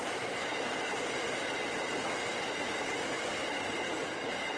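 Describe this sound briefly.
Coal train hopper wagons rolling past, their wheels running on the rails with a steady high-pitched whine over the rumble.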